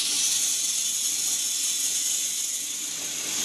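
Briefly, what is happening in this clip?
Green coffee beans poured from a metal bowl through the hopper into the hot drum of a small 1 kg drum coffee roaster. They make a steady rushing rattle that begins abruptly and carries on as the beans slide in and tumble in the turning drum with the roaster running.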